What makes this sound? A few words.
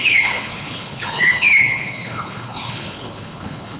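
bird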